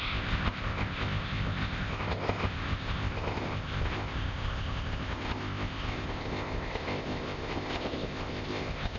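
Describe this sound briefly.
Citroën DS3 WRC rally car's 1.6-litre turbocharged four-cylinder engine heard from outside the car while it drives.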